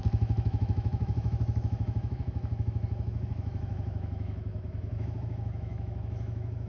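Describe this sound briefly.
Royal Enfield motorcycle engine pulling away, its steady exhaust beat fading as the bike rides off into the distance.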